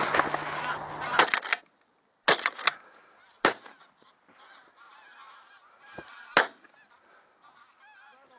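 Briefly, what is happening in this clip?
Shotgun shots at a flock of greylag geese.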